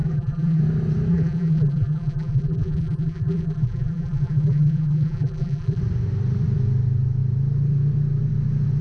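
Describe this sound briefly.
Polaris RZR XP 1000 side-by-side's twin-cylinder engine running while driving off-road, its pitch gently rising and falling with the throttle.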